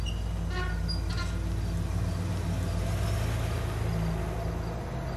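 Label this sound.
car engine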